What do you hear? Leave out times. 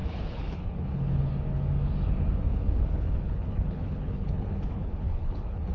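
Cab interior sound of a Volvo FH 500 Aero truck driving on a country road: a steady low drone of the diesel engine and tyres.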